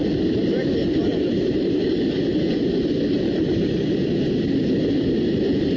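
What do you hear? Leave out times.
A train passing close by with a steady, loud rumble that lasts the whole stretch.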